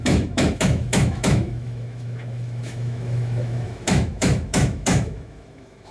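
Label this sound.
hammer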